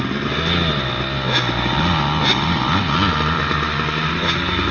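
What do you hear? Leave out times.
Several dirt bike engines idling and revving together on a race start line, a tangle of overlapping rising and falling engine notes.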